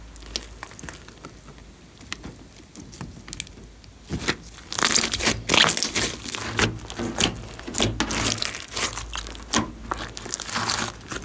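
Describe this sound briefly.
Hands kneading and squeezing a large lump of glittery pink slime: sticky squishing with irregular crackles and pops.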